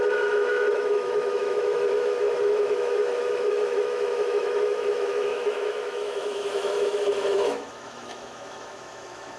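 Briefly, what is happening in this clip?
4x6 horizontal metal-cutting bandsaw running while its blade cuts through a 4.5-inch pipe.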